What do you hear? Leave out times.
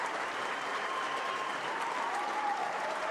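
Large audience applauding steadily in a hall.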